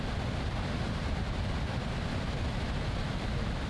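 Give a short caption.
Niagara Falls roaring: a steady rush of falling water with a deep rumble.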